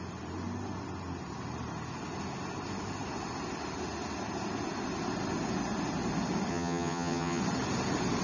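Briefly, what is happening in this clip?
A motor vehicle drives through standing floodwater on the road and passes close by.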